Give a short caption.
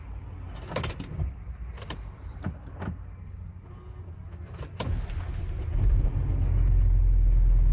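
A few scattered clicks and knocks inside the cabin.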